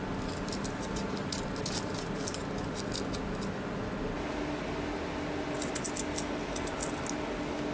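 Light handling clicks and taps from fingers on a squishy toy's cardboard tag and bead chain, in two short scattered runs with the loudest click a little past the middle, over faint steady room hiss.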